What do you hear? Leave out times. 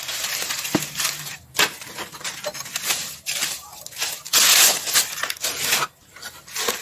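Cut plastic-bottle planters crinkling and rustling as they are handled and set down among dry leaves, in two longer stretches with a few sharp clicks.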